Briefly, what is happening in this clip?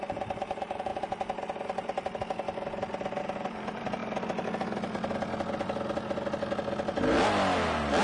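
Rieju RV enduro motorcycle's small two-stroke engine idling steadily.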